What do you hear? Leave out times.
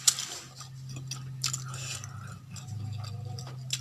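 Close-up eating by hand: fingers mixing rajma curry into rice on a steel plate, with wet squishing and clicks, and chewing with crunches.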